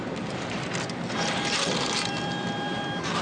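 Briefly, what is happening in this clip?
Self-checkout thermal receipt printer printing the receipt.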